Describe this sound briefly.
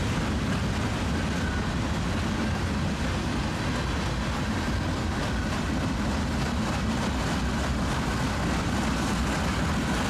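Freight train of loaded flatcars rolling past at close range: a steady, loud rumble of steel wheels on rail.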